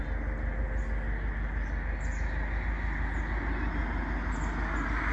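Steady road traffic rumble, swelling toward the end as a vehicle goes by.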